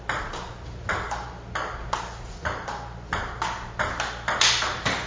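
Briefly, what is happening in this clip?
Table tennis rally.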